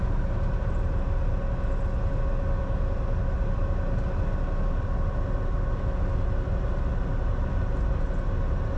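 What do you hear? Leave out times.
Semi truck's diesel engine and road noise while cruising at a steady speed: a constant low rumble with a steady engine hum that does not change.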